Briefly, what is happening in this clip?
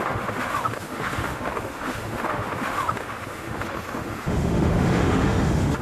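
Jet ski running at speed over choppy sea: wind buffeting the microphone over the rush of water and spray, with the engine underneath.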